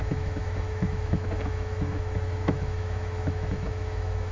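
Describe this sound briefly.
Steady low electrical hum with a faint steady whine above it, and scattered short clicks of keyboard keys as text is typed.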